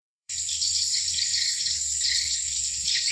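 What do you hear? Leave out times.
A dense, continuous chorus of swiftlet chirps and twitters.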